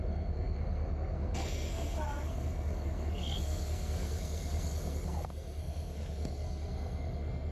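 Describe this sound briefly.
Slow-moving Union Pacific train backing past: a steady low rumble of the diesel locomotive and the cars rolling on the rails.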